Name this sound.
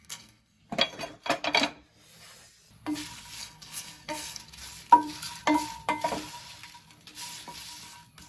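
spatula in pan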